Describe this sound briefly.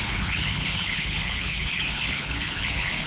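Outdoor background of insects and birds chirping over a steady low rumble.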